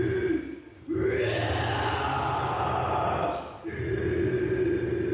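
Female guttural death-metal vocals through a club PA: three long growls, the first and last held on a steady pitch, the middle one rougher and noisier, each breaking off before the next.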